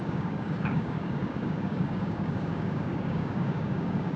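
Steady cabin noise of a Corvette cruising at highway speed, about 67 mph: a low engine drone under tyre and wind noise.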